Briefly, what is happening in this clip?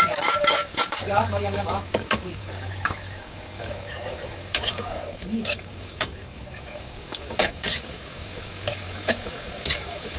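Metal turner scraping and knocking against a metal wok as vegetables and pork are stir-fried.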